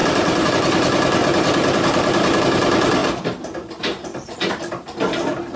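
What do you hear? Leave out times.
Home embroidery machine stitching steadily at speed.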